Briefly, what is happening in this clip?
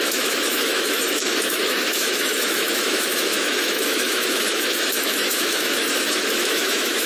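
Recorded rain ambience: a steady, even patter of rain with nothing below a low cutoff, and a few faint ticks of single drops.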